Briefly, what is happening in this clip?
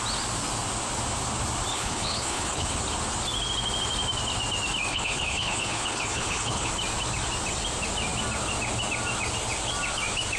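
Birds chirping over a steady high hiss.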